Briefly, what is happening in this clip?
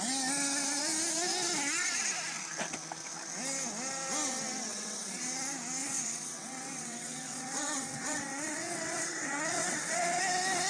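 Radio-controlled off-road car's motor running hard on a gravel track, its pitch rising and falling constantly as the throttle is worked, with a hiss of gravel and dust thrown by the tyres.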